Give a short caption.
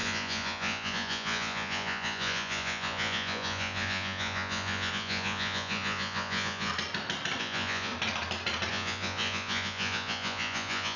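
1995 Kawasaki Vulcan 800's V-twin engine idling steadily through aftermarket exhaust pipes, a fast, even pulsing exhaust note.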